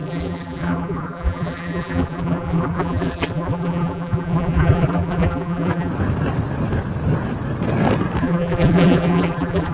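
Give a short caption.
Passenger train running at speed, heard from the coach: wheels rumbling and clattering over the rails in a steady rush with frequent short knocks, and wind buffeting the microphone.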